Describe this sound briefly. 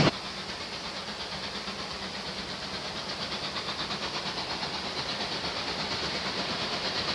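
Steam locomotive hauling a passenger train, approaching and growing steadily louder over nearly half a minute.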